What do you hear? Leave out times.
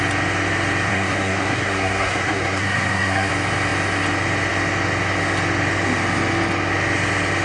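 Military wrecker truck's diesel engine idling steadily, with a thin high whine over the low hum.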